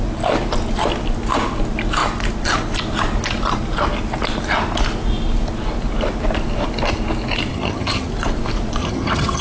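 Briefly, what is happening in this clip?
Close-up eating sounds of a person chewing and smacking mouthfuls of rice and fish curry.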